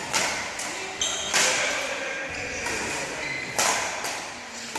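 A badminton rally: rackets striking the shuttlecock, three sharp smacks one to two seconds apart, ringing in a large sports hall, with fainter knocks near the end.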